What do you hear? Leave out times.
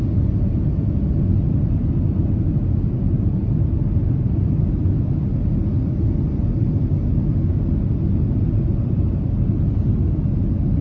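Steady low cabin rumble of a Boeing 767-300ER descending on approach to land with its flaps extended, heard inside the cabin from a seat over the wing.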